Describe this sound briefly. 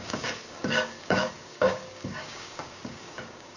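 A spatula scraping and clinking against a frying pan and plate while fried minced meat is scooped out of the pan, over a faint sizzle. There are a series of sharp clinks with brief ringing.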